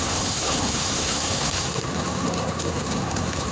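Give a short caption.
Wooden spatula scraping and turning egg-coated rice in a nonstick frying pan.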